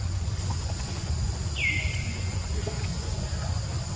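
Steady, high-pitched drone of insects, over a low rumble. About two seconds in there is a single short call that slides down in pitch and then levels off.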